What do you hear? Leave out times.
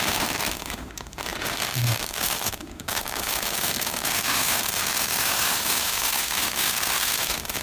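Clear plastic bag crinkling and rustling as hands pull it open.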